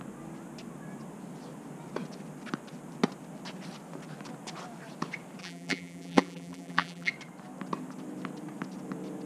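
Tennis balls struck by rackets and bouncing on a hard court in a rally: a series of sharp pops at uneven spacing, the loudest about 2.9 and 5.9 seconds in.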